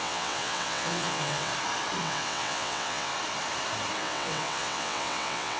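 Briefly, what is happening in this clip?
Hand-held hair dryer blowing steadily while hair set with sea salt spray is blow-dried for volume and texture.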